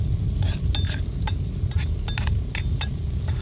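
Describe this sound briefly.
Metal spoon stirring and scraping melted butter and garlic in a metal frying pan, clinking against the pan many times at an uneven pace, while the butter sizzles gently over a low wood fire. A steady low rumble runs underneath.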